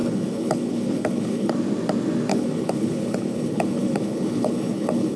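Pen stylus tapping on a tablet screen while handwriting, a light click about twice a second over a faint steady hum.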